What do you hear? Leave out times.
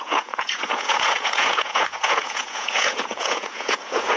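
Shaved ice coated in matcha powder being bitten and chewed close to lapel microphones: a dense, irregular stream of crisp crunches and crackles.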